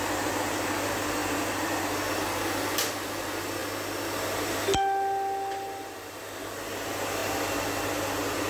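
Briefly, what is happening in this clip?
Hand-held hairdryer running steadily with a low hum, softening the melamine film so it can be peeled off the cabinet door.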